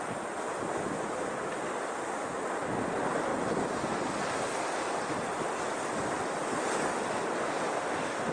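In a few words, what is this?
sea waves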